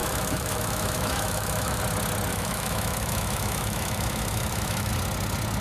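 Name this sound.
tamping machine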